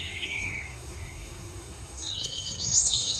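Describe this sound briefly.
Small songbirds singing.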